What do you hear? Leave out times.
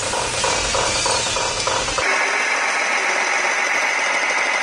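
Electric motors and gear trains of radio-controlled scale construction models running under load, a fast, even gear ratcheting with motor whine.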